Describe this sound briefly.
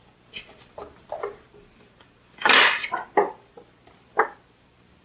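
Hands handling a small picture frame on a wooden table while its back is opened and the photo taken out.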